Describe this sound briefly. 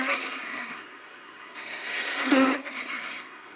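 A hand-held turning tool cuts a small spinning wooden tenon on a Laguna 1216 midi lathe.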